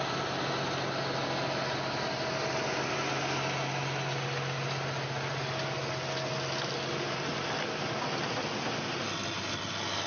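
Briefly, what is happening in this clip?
Engines of farm machinery at work in the field, cut together from several shots: a New Holland combine harvesting maize, a tractor with a loader wagon picking up grass, and a New Holland tractor.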